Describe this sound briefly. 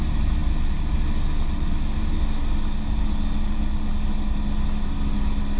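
Volkswagen Fusca (Beetle) air-cooled flat-four engine running at a steady highway cruising speed, heard from inside the cabin, its drone holding an even pitch over road and wind rush.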